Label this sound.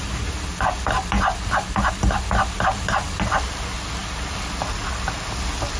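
stir-frying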